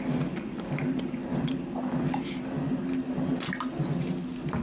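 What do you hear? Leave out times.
Cola being drunk from a plastic bottle in gulps, with squishy liquid and swallowing sounds.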